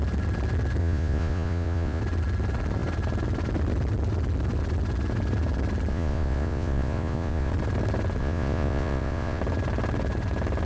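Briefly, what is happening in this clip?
Helicopter in flight, its rotor and engine running steadily, heard from inside the cabin as a constant low-pitched noise.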